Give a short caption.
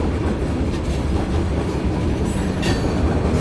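Freight train of tank cars rolling past at speed: a steady rumble of steel wheels on rail, with frequent sharp clicks and clatter as the wheels cross rail joints.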